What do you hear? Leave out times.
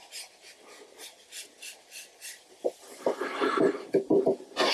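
A pointed brush stroking across heavy Bockingford watercolour paper.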